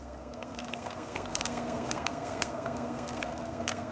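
A steady mechanical hum with scattered light crackles and taps as shredded cheese is shaken from a plastic bag into an aluminium foil pan.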